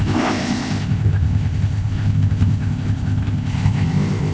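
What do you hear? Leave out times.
Two drag cars, a 1973 Plymouth Duster and a 1968 Chevy pickup, idle with a heavy rumble on the starting line.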